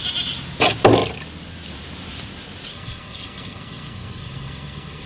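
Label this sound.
animal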